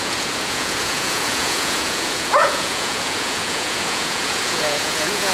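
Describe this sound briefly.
Steady rush of a shallow stream running over stones.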